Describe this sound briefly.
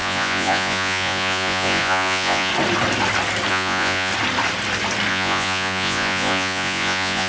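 Duck wings deep-frying in hot oil: a steady crackling sizzle with a few louder pops, over a faint steady low hum.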